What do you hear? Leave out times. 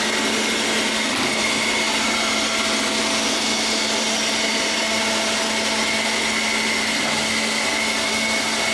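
ILIFE V5S robot vacuum running on max suction: a steady whir with a constant hum.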